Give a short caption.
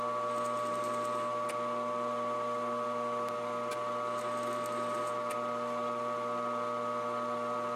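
Grizzly G0750G metal lathe running steadily under power during a single-point threading pass: an even motor and gear whine with a few faint light ticks.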